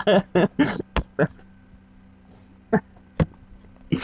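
A young woman's fit of helpless laughter. Short breathy bursts of laughter trail off over the first second and a half, then come two sharp catches of breath and one more breathy burst near the end.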